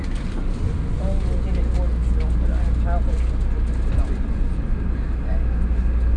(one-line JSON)
{"title": "Beitou, Taipei City - Tamsui Line (Taipei Metro)", "date": "2014-01-21 18:17:00", "description": "from Qiyan Station to Fuxinggang Station, Binaural recordings, Zoom H4n+ Soundman OKM II", "latitude": "25.13", "longitude": "121.50", "timezone": "Asia/Taipei"}